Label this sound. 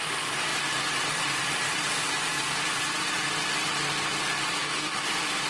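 blender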